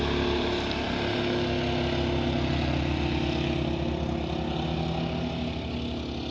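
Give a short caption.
An engine running steadily: a continuous low drone held at a few unchanging pitches, with a hiss above it.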